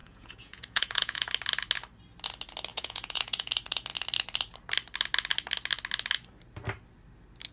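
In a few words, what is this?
fingernail tapping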